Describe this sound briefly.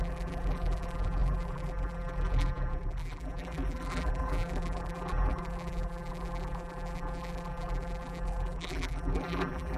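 Truck engine running steadily, heard from inside the cab, its low rumble dipping briefly several times.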